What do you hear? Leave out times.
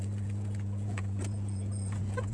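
Steady low electrical hum with scattered light clicks and taps of tools on a circuit board during desoldering.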